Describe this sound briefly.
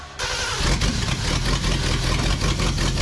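Ford 390 V8 in a 1968 F-250 cranking over on the starter, its coil jumped straight from the battery, turning over without firing on a first try after sitting about ten years.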